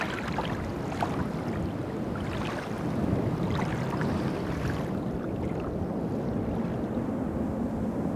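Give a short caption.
Sea water lapping and splashing softly.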